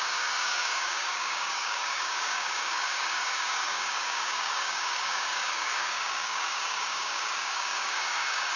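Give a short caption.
Handheld electric hair dryer blowing steadily with a faint high whine, drying the fur of a freshly mounted squirrel so the hair sets in place.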